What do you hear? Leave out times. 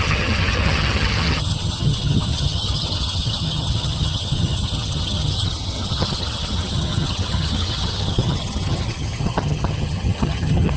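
Water spilling over a small stone-and-concrete weir into a pool: a steady rushing and splashing.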